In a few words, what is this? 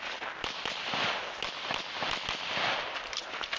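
pistol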